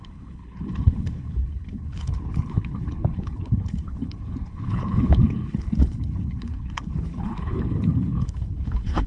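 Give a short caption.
Muffled underwater sound while snorkeling.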